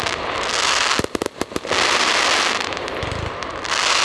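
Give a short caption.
Aerial fireworks shells bursting in rapid succession, with sharp bangs throughout.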